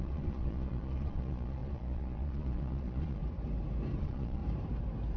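Steady low rumble of road and engine noise inside a car's cabin cruising at highway speed.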